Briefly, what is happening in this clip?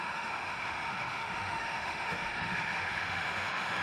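OO gauge model diesel locomotive with a DCC sound decoder running: the diesel engine sound from its small onboard speaker, mixed with the wheels and motor on the track, slowly getting louder as it comes closer.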